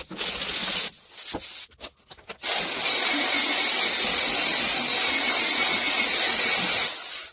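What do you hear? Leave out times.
A hand sliding and pressing over the bare sheet-steel roof of a 1953 Chevy truck cab. It makes a run of short, uneven rubbing strokes and taps, with two longer stretches of steady, hissing rub.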